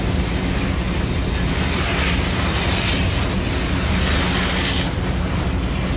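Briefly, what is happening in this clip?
HO-scale model train running on its track: a steady rumble with a constant electric hum.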